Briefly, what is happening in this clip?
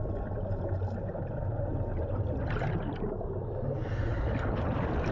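An underwater diver breathing, heard under a steady low rumble of water and breathing gear.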